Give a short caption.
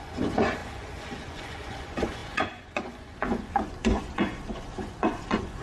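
Sliced onions sizzling in a nonstick frying pan while a wooden spatula stirs and scrapes them, with frequent sharp knocks of the spatula against the pan. The onions have been frying for about 20 minutes and are caramelizing.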